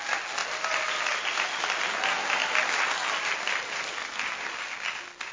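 Crowd applauding, then cutting off abruptly near the end.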